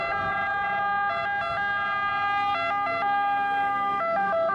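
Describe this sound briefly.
Emergency-vehicle sirens of a fire engine and a medical response car sounding without a break, several two-tone sirens overlapping in a steady alternating wail.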